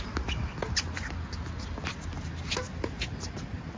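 Tennis rally on a hard court: a few sharp pops of racket strings striking the ball and the ball bouncing, the strongest about a second in, with light scuffing footsteps between them.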